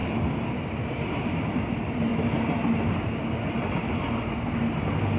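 Container wagons of a freight train rolling past at speed, a steady loud rush of wheel and rail noise.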